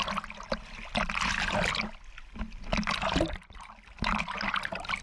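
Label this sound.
water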